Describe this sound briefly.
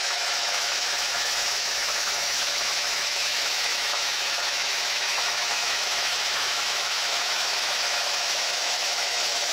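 Marinated silkworm pupae dropped into hot sesame oil in a frying pan.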